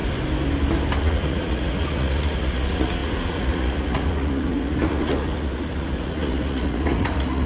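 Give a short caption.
Komatsu PC130 hydraulic excavator's diesel engine running steadily, labouring harder under load at times as it digs and swings. Scattered clanks and knocks come from the steel bucket striking soil and stones.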